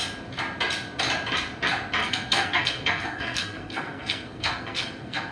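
Hydraulic jack of a shop engine hoist being pumped by hand, clicking and clunking in a steady rhythm of about three knocks a second as it takes the weight of a hanging engine.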